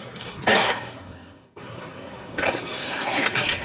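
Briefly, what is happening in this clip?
A car tyre rolling over and crushing objects: cracking and crunching of plastic in several separate bursts.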